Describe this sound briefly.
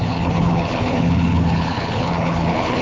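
Homemade electric concrete mixer, a 120-litre metal drum driven by a belt from an electric motor, running and tumbling a batch of concrete.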